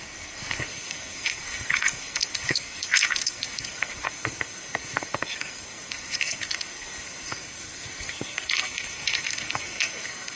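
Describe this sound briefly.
Hiking footsteps on a rocky scree trail: irregular crunches and clicks of boots and loose stones.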